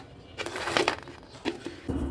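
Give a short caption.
Kitchen tongs clinking and scraping against fluted metal cupcake moulds and the rim of an aluminium pot as steamed cupcakes are lifted out: a scatter of light, irregular taps and clicks.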